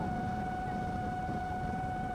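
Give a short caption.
A steady, unchanging hum with a fainter overtone above it, over an even hiss.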